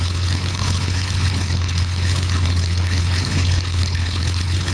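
Jabiru 3300 six-cylinder air-cooled aircraft engine running steadily, its propeller turning, with an even low hum.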